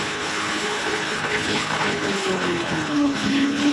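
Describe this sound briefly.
Holden Commodore's engine held at high revs through a burnout, over the hiss and squeal of its spinning rear tyres.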